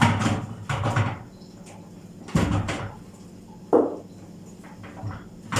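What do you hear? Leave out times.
Plastic clunks and clicks as the bowl and lid of a food processor are handled and fitted onto its base: a dozen or so separate knocks, with no motor running.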